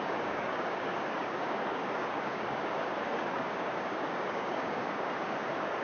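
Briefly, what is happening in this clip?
Steady, even rushing of river water, loud and unbroken.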